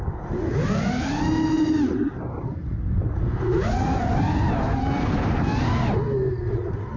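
The brushless motors and propellers of a 5-inch iFlight Nazgul5 FPV quadcopter whine, the pitch climbing and falling several times as the throttle is punched and eased, with a dip near the end before it climbs again.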